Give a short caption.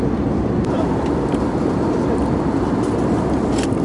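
Steady airliner cabin noise in flight: an even, low rush of engine and airflow noise, with a few faint clicks over it.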